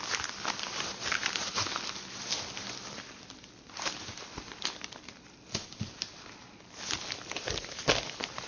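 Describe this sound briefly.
Clear plastic zip-top bag and disposable plastic gloves crinkling and crackling as a raw steak is slid into the bag and the bag is pressed flat, in irregular bursts of sharp crinkles with a few short lulls.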